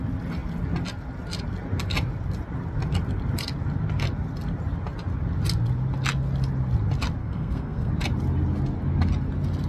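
Plastic sheeting worn under a shirt crinkling in short, sharp, irregular crackles as the arms work dumbbells, over a low steady rumble.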